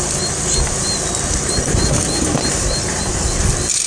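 Open-air ambience: a steady hiss with a row of faint, short high chirps in the first half and a few soft low thumps. A short, sharp rustle or knock near the end is the loudest sound.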